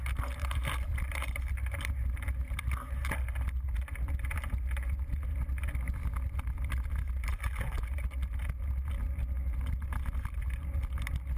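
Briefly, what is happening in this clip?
Mountain bike ridden over a rough dirt trail: a steady low rumble of wind and ground vibration on the bike-mounted microphone, with frequent small knocks and rattles as the bike jolts over bumps.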